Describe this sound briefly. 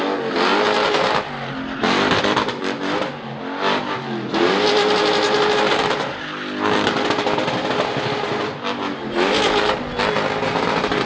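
A rear-wheel-drive car doing burnouts and donuts: the engine is revved hard again and again, its pitch rising and falling, over the hiss and squeal of spinning tyres.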